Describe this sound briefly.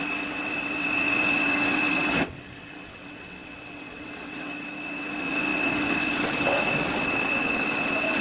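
Rüsch RDU302-600 automatic beam drilling and sawing line running: a loud, steady mechanical whine with several high fixed tones.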